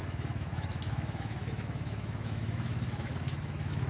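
Motorcycle engine running steadily at low revs, a fast, even low pulsing.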